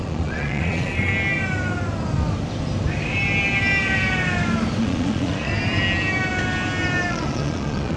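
Cats yowling at each other in a fighting standoff: three long, drawn-out wails about a second apart, each sliding down in pitch as it ends, the aggressive caterwaul that comes before a cat fight.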